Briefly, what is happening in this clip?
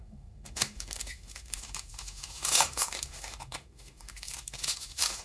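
Foil trading-card booster pack crinkling and tearing as it is cut open with scissors and the cards are pulled out, with crisp crackles and sharp snips.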